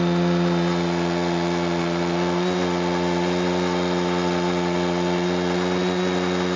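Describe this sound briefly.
Stihl 066 two-stroke chainsaw in a chainsaw mill, ripping lengthwise through a cedar log at full throttle under steady load.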